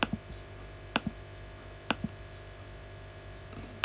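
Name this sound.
touchscreen tap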